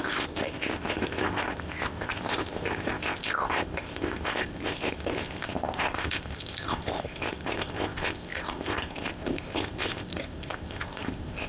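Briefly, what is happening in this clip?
Close-miked eating: crisp crunching bites and chewing of crumb-coated fried snacks.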